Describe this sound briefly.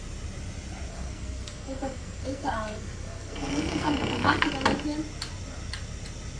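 Scattered sharp clicks and knocks from a wooden plank door's lock and latch being worked by hand, with faint voices in the background.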